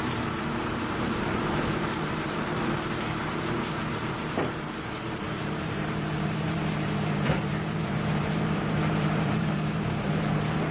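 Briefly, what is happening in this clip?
Circular sawmill machinery running with a steady loud drone.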